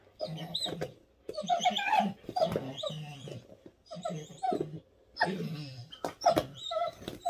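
Dog whining in repeated bursts, about one every second or so, while mouthing a rubber ball, with a few sharp clicks between.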